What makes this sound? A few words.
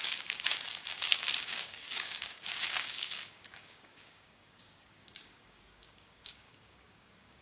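wrapper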